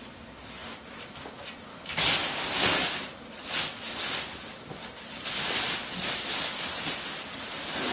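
Plastic bag of bread rustling and crinkling as bread is pulled out of it, in irregular bursts starting about one and a half seconds in.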